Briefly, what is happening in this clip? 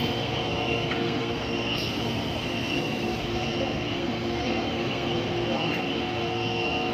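Cast PE stretch film production line running at speed: a steady machine hum and whine with held tones. A few short falling whistles and faint clicks sound over it.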